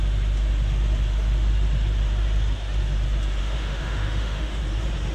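Steady low rumble of a moving road vehicle's engine and tyres, heard from inside the vehicle while driving.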